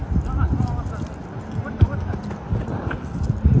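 A football kicked once, a single sharp thud about two seconds in, with players shouting to each other.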